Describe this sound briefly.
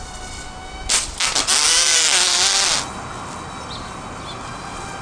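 Small electric propeller motor of a PowerUP 3.0 paper airplane running with a thin, steady whine.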